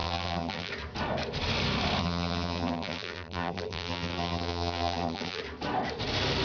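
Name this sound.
sewing machine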